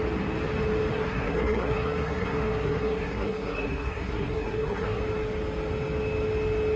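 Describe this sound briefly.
A steady hum with one clear held pitch over an even background hiss of room noise.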